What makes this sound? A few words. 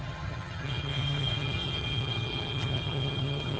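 vehicle engine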